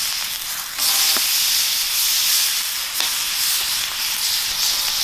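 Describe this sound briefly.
Teriyaki-marinated beef spider steak sizzling steadily on the hot steel plate of a wood-fired fire-barrel grill, with a few sharp pops along the way.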